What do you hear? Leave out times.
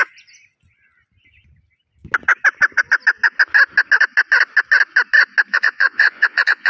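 Chukar partridge calling.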